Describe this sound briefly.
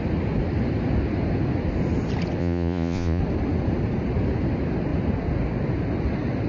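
Steady beach ambience: wind rumbling on the microphone over the rush of ocean surf, with a few faint light ticks now and then.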